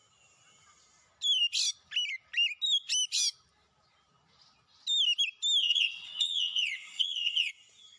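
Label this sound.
magpie-robin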